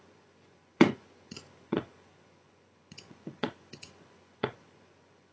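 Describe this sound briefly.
A series of computer clicks, some in quick double-click pairs and a few louder knocks, as folders are selected one after another in a file-browsing dialog.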